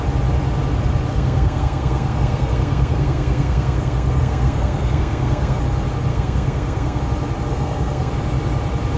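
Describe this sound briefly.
Steady cab noise of a Freightliner semi-truck cruising at highway speed: a low, even drone of diesel engine and road noise, with a faint steady whine above it.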